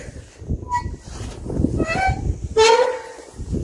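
A playground swing squeaking as it swings back and forth: a few short, high squeaks, the loudest just before three seconds in, over a low rumble.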